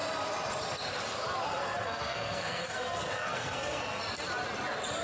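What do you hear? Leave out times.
Basketball dribbling on a hardwood gym floor with unintelligible spectator chatter echoing in a large hall.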